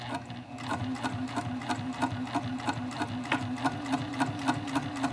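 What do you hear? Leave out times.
Sewing machine stitching zipper tape to a fabric panel, running at a rapid, even stitch rhythm.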